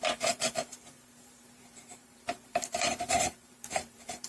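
Circuit board being worked out of the slot in a cruise control module's thin aluminium case: short scraping and clicking rubs of the board and plastic cap against the metal, in two main clusters, over a faint steady hum.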